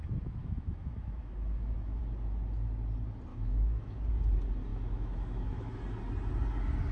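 Low rumble inside a car's cabin, swelling a couple of times midway, with a person chewing food.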